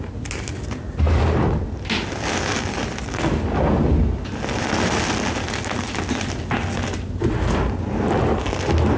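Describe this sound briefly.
Hands squeezing and sifting crumbled dyed gym chalk.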